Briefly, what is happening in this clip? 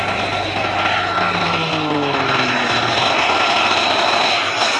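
F-35 Lightning II's single Pratt & Whitney F135 turbofan running at taxi power.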